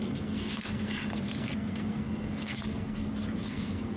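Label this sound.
handling noise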